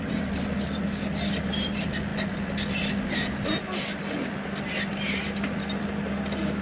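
Crawler bulldozer working on a gravel road: its diesel engine running steadily, under irregular clanks and crunches from the tracks and stone. A louder, deeper rumble comes in near the end.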